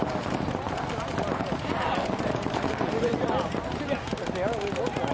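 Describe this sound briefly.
Paintball markers firing in rapid, continuous strings of shots, many overlapping, with voices shouting over them.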